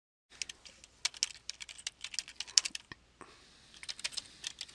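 Typing on a computer keyboard: an uneven run of quick key clicks, starting about half a second in.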